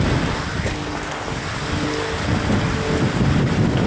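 Wind blowing across a handheld camcorder's microphone: a steady rumbling rush of noise.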